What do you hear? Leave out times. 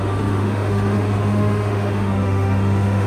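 CAT D6R XL bulldozer's diesel engine working steadily under load as the dozer pushes brush.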